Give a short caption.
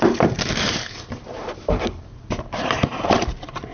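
Trading card packaging handled at close range: crinkling and rustling of wrapping with a run of irregular clicks and knocks as the next box is got out and opened.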